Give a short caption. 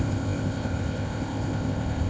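Pickup truck engine held at high revs through a long stationary burnout, its rear tyres spinning and smoking on the pavement.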